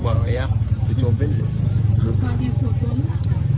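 Steady low rumble like a motor vehicle's engine running close by, under a man's voice and other voices.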